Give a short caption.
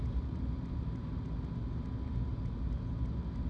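Steady low hum with background hiss and a faint steady high tone, unchanging throughout; no distinct handling sounds stand out.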